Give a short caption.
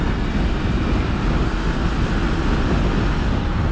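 Kawasaki Versys-X 300 parallel-twin motorcycle running steadily at road speed. Its engine drone is mixed with a heavy low rumble of wind and road noise.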